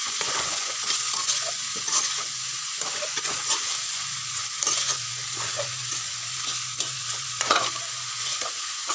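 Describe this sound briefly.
Chopped bottle gourd sizzling in hot mustard oil in a kadai while a metal spatula stirs and scrapes through it, giving a steady frying hiss broken by frequent scraping clicks.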